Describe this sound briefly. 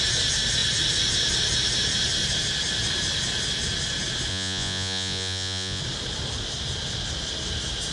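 A chorus of cicadas droning steadily in one high-pitched, fast-pulsing note. A low, steady rumble runs underneath.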